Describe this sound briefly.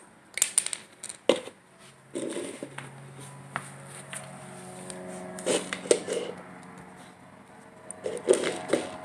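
Upturned plastic cup being nosed and shoved about on a hardwood floor by a border collie puppy: irregular clatters, knocks and scrapes.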